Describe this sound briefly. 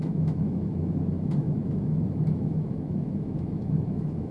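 Passenger train heard from inside the carriage: a steady low rumble of the wheels running on the track.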